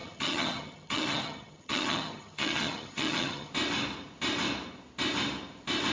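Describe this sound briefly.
Air-driven high-pressure water pump of a hydrostatic hose test unit stroking, each stroke a sharp puff of exhaust air that dies away.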